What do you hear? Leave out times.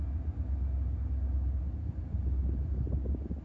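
Approaching diesel freight train: a low rumble with wind on the microphone.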